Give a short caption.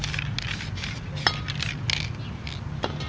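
Aerosol spray paint can spraying in many short bursts of hiss.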